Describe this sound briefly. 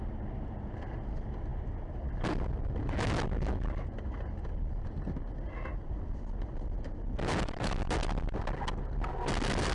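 Loud, low road and engine noise recorded by a car's dashcam on a snow-covered road.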